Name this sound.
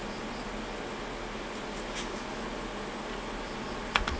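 keyboard switch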